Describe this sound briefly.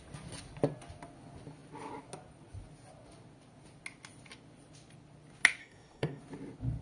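Handling clicks and taps from a plastic multi-bay battery charger with cells in it and a braided USB-C cable, as the cells are handled and the USB-C plug is pushed into the charger. Several sharp clicks.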